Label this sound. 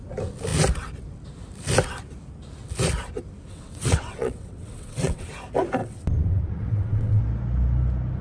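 knife chopping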